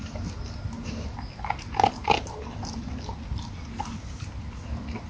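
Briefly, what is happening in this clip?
Labrador retriever chewing and biting food off the ground: faint scattered clicks of jaws and teeth.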